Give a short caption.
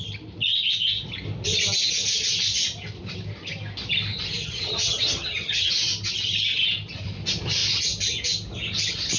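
Budgerigar nestlings chirping in rapid, almost unbroken runs of high-pitched calls: the begging of chicks being fed by the hen.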